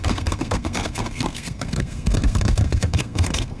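Fingers tapping on the foil wrapper of a chocolate sweet held close to the microphone: a rapid, irregular run of small crisp taps, with a few soft low thuds about halfway through.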